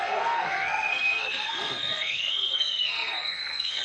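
Studio audience laughing and whooping, with high whistles over the crowd noise, one of them rising and falling in the second half.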